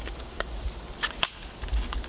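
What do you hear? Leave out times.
Scattered clicks and crackles of dry leaves and a small jar of scrape beads being opened and handled, over a constant low rumble.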